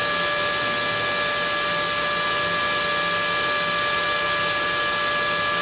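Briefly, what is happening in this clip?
TIG welding arc running steadily: an even hiss with a constant buzzing whine on top.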